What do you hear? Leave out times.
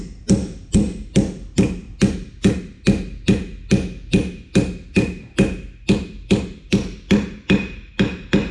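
Hammer blows driving a bearing onto a truck transmission countershaft (Eaton 13-speed auxiliary section). A quick group of about five blows comes first.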